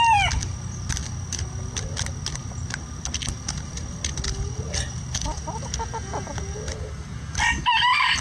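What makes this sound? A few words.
rooster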